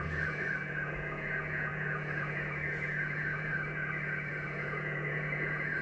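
Slow-scan television (SSTV) picture signal received by a shortwave transceiver in upper sideband: a continuous stream of warbling, rapidly shifting audio tones over band noise as an image decodes line by line. The signal is a little noisy. A steady low hum runs underneath.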